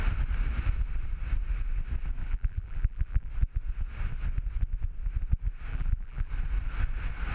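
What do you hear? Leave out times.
Luge sled's steel runners hissing and rattling over the ice at speed, with a low rumble of wind and vibration on the helmet-mounted microphone.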